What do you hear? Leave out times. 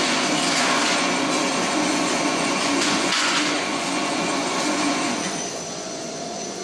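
Vertical rotary wire coiler running as it winds thin wire: a steady mechanical hum and whine with several held tones and a few sharp clicks.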